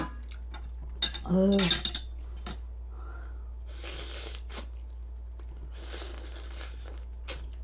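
Close-miked eating: a woman bites and chews a piece of food held in her hand, with sharp clinks of dishes and cutlery and a short hum of her voice early on.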